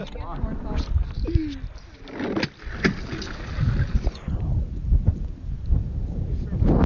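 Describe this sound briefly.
Sheet ice on a frozen lake being broken: many short sharp cracks and clinks of ice plates and shards on the frozen surface, over wind buffeting the microphone.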